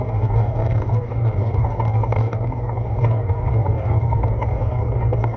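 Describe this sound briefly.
Steady low rumble of wind and tyre noise picked up by a handlebar-mounted GoPro Hero 4 on a moving bicycle, with faint small knocks from bumps in the path.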